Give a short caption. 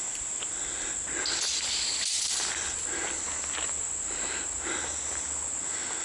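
Steady high-pitched insect drone over an outdoor yard.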